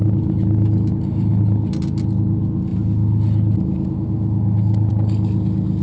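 Party boat's engine running with a steady deep drone that swells and eases about once a second.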